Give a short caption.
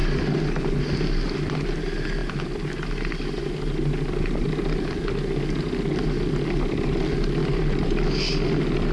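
Bicycle tyres rolling along a dirt forest trail: a steady, low rumble.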